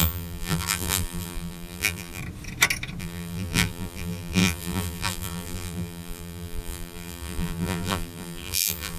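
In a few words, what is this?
metal hardware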